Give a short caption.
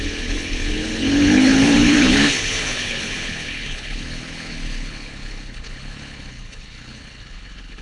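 Dirt bike engine running under way, opened up in three surges of acceleration.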